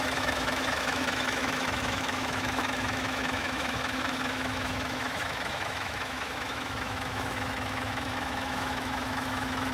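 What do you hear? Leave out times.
Scania P400 truck's diesel engine running at idle.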